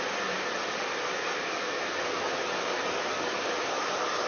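Handheld hair dryer blowing steadily while drying hair, an even rushing of air with a faint steady whine.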